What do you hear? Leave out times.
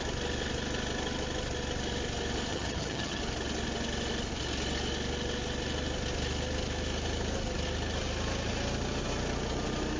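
Gasoline engine of a vintage Allis-Chalmers FP-40 forklift idling steadily, newly started after months unused, while its idle speed is raised at the carburetor.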